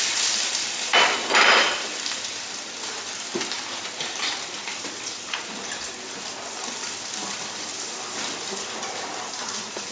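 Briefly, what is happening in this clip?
Food sizzling in a hot frying pan as it is stir-fried with a wooden spatula.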